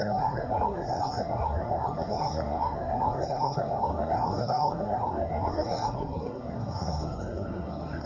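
Emergency warning siren being tested, sounding a fast series of short rising whoops, about two a second, which stops about five and a half seconds in.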